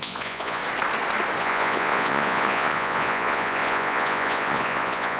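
Audience applauding, many people clapping together; it breaks out right at the start.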